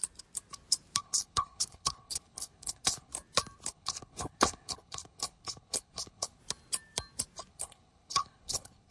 Sound effects > Objects / House appliances
matu sprādzes eņģes / hinge of hair clip
Household objects for sound recognition game
household, item